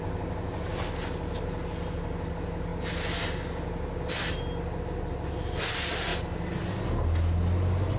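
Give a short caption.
Cummins ISL9 diesel engine of a New Flyer XDE60 hybrid articulated bus idling, with several short hisses of compressed air from the air brake system.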